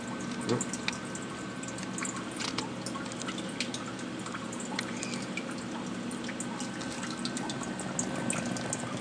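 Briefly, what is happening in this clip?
Saltwater aquarium's circulating water trickling and dripping steadily, with a faint steady whine and scattered small clicks.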